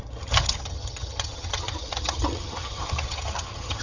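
Salted, squeezed eggplant slices dropped into an oiled nonstick pan, landing with irregular soft taps and a louder thump about half a second in.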